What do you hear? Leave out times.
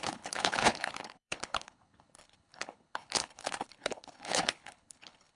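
Crinkly foil wrappers of Pop-Tarts pastry pouches crackling as they are handled.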